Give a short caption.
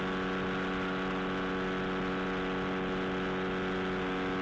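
Powered parachute's engine and pusher propeller running steadily in cruise flight: a loud, even hum that holds one pitch throughout.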